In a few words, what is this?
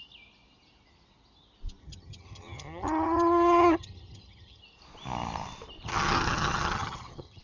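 farm animals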